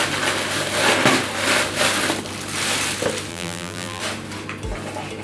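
Rustling and crinkling of a nylon zip pouch and the clear plastic wrap inside it being handled and pulled open, with a sharp crackle about a second in.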